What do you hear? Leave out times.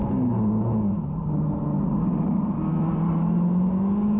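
Formula Junior race car's engine heard from the open cockpit, running hard at high revs.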